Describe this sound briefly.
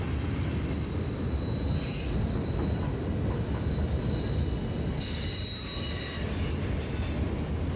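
Freight train cars rolling past: a loud, steady rumble of wheels on rail, with high-pitched wheel squeal.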